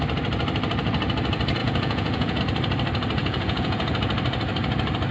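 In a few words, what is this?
boat engine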